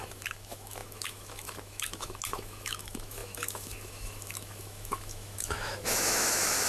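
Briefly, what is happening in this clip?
Someone eating luosifen (Chinese snail rice noodles) with chopsticks close to the microphone.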